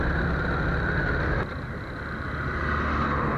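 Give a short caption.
TVS Apache RTR 180's single-cylinder engine running at low speed as the bike rolls slowly through traffic.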